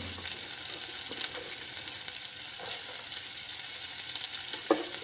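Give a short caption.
Chopped red onions frying in hot oil with curry leaves: a steady high sizzle with fine crackling.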